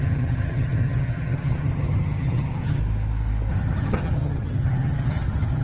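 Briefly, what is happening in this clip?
Tractor engine running with a steady low drone as it pulls a disc harrow over loose gravel.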